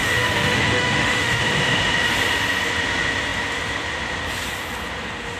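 Steady mechanical rumble with a faint high whine, slowly fading, like a passing vehicle moving away.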